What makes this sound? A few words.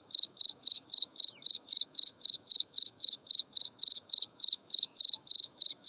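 insect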